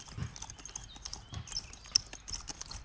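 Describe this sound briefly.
Garden Weasel cultivator's spiked steel tine wheels worked back and forth through loose topsoil, a steady run of clicks, clatters and crunches as the tines break up the soil and blend the new topsoil into the ground beneath.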